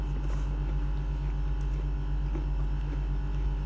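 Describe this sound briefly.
Wet chewing of canned sweet corn kernels, with occasional light clicks of a metal spoon against the tin can, over a steady low hum.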